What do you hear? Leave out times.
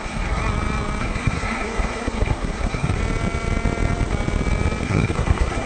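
125cc two-stroke KZ shifter kart engine on a CRG KZ10, heard onboard at racing speed. The revs climb in steps as it shifts up through the gearbox.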